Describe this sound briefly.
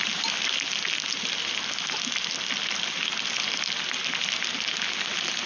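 Mussels in their shells sizzling and crackling on a wire grill rack, with scallion oil spooned over them. A steady hiss is dotted with small pops.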